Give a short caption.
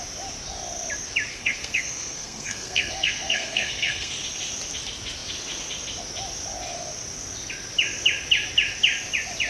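Outdoor insect and bird ambience.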